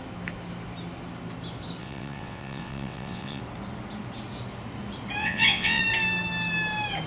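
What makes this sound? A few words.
rooster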